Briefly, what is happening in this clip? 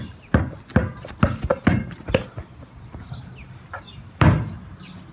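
A basketball bouncing.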